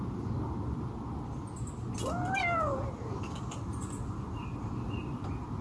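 A cat meowing: one long meow that rises and falls in pitch about two seconds in, and another starting near the end.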